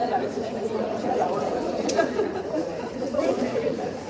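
Indistinct chatter of many students talking among themselves at once, with no single voice standing out.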